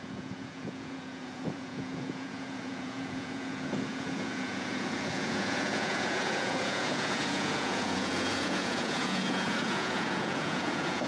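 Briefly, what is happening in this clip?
Diesel multiple unit passenger train pulling away from the station and passing close by over a level crossing.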